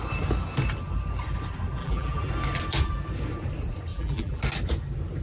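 Glossy photocards being shuffled by hand, giving a few faint clicks and flicks as card edges slide and snap against each other. The sharpest click comes about three seconds in, and a quick pair follows near the end.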